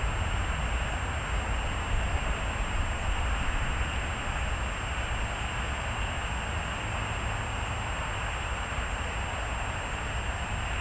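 Steady background noise: an even hiss with a low rumble beneath it, with no distinct events.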